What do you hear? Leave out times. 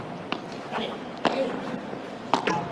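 Padel rally.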